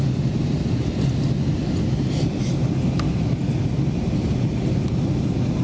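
Steady low rumble of engine and airflow noise inside the cabin of an Airbus A321-200 in flight, heard at a window seat. A few faint clicks come about two and a half seconds in.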